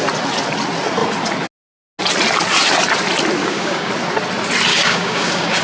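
Dry leaves rustling and crackling in short bursts over a steady outdoor background hiss, most clearly about two and a half to three seconds in and again near five seconds in. The sound drops out entirely for about half a second near two seconds in.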